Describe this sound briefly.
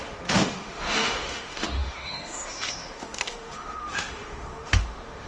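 Knocks, scrapes and clatters of garden pots and odds and ends being moved about by hand.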